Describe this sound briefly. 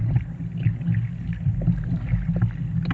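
Water splashing and lapping against a kayak's hull as the paddle works the water, in irregular splashes over a steady low rumble.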